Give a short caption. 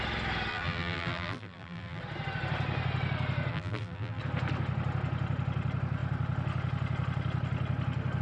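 Portable band sawmill's engine running.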